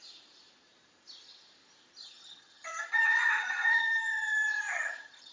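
A rooster crows once, a loud crow of about two seconds starting near the middle. Faint chirps of small birds repeat about once a second around it.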